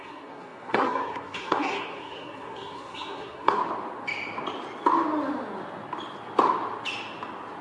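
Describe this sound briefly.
Tennis balls struck by racquets in rallies on a hard court.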